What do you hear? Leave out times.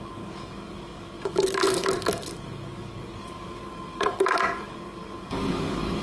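Small pieces of raw spice-paste ingredients (turmeric, cut red chillies, candlenuts) dropped into a plastic blender jar, landing on the blades and on one another in three short bursts of quick knocks.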